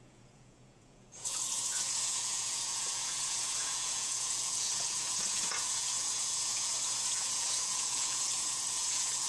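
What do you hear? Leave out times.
Pieces of frozen broccoli clatter into a perforated stainless steel colander in dense hard rattles.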